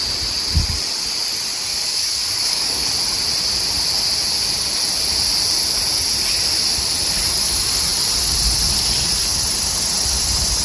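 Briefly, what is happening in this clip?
Insects chirring in a steady, high-pitched drone.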